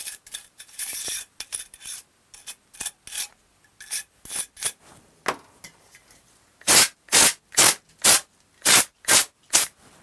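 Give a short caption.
A brush scrubbing dust off a used PS4 cooling fan in quick, short strokes.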